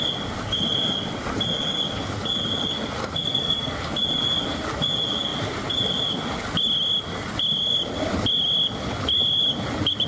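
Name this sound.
whistle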